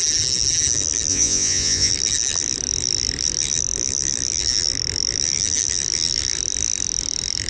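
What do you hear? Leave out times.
Spinning reel being cranked steadily to retrieve a small spoon, a continuous high whir.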